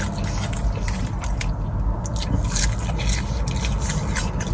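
A person chewing and biting food close to the microphone, with scattered small clicks, over a steady low hum.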